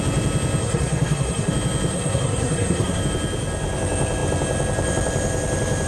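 Helicopter heard from on board: the rotor beats rapidly and evenly under a steady high turbine whine.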